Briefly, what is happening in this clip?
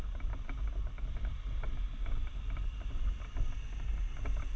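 Low, uneven rumble of a shifter kart rolling slowly over concrete, with wind buffeting the kart-mounted camera's microphone. No steady engine note can be made out.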